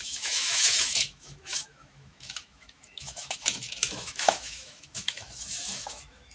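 Paper rustling as notebook pages and a loose sheet are handled and turned, in several short rustles with small clicks.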